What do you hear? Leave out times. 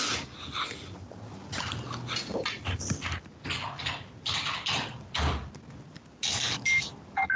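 Computer keyboard being typed on: irregular key clicks as a password is entered.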